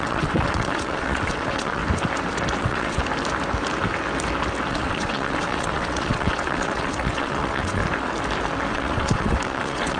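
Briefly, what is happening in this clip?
Chicken adobo simmering in a steel pot, the sauce bubbling steadily, with a few low thumps.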